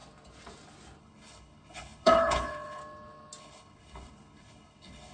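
Light taps and scrapes of stirring chopped vegetables in a cooking pot, with one sharp kitchenware clink about two seconds in that rings on for over a second.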